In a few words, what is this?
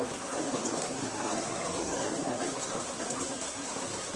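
thunder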